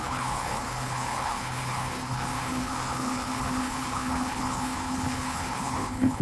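Dual-motor 12 V diaphragm spray pump running steadily with both motors on at open, unpressurised flow, a steady hum, filling a 2-litre bottle. A couple of short knocks near the end.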